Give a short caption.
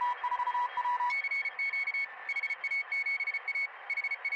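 Grundig Yacht Boy 500 shortwave receiver tuned to 7009 kHz, playing fast on-off keyed beeps over band hiss, which the uploader takes for Morse code messaging. Two beep pitches are heard, a higher one throughout and a lower one at times.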